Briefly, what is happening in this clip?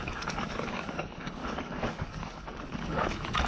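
Mountain bike descending a dirt singletrack, heard from a camera mounted on the bike or rider: tyres rolling over dirt and roots.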